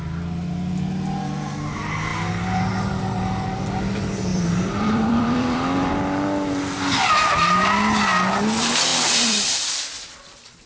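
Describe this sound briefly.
Drift car's engine revving hard as the car slides sideways.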